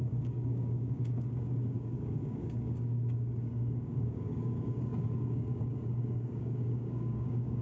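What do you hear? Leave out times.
ATR 72-600's Pratt & Whitney PW127 turboprop engines and propellers at takeoff power, heard inside the cabin right beside the engine: a loud, steady low propeller drone through the takeoff roll and climb-out.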